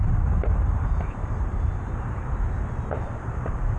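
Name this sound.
wind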